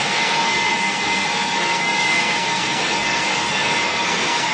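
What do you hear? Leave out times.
Westinghouse jet engine fitted to an American school bus, running with a loud steady roar and a steady high whine.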